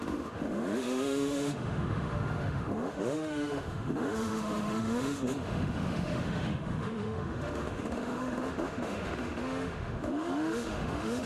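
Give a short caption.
Yamaha YZ250 two-stroke motocross bike engine being ridden hard, revving up and dropping off again and again as the throttle is opened and closed through jumps and corners. The microphone is right on the bike, with brief bursts of rushing hiss.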